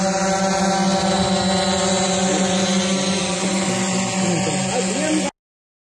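Camera drone (helicam) hovering, a steady hum of many even propeller tones that cuts off abruptly about five and a half seconds in.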